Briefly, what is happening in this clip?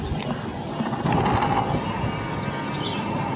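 Background birds chirping with small repeated high notes over an outdoor noise bed.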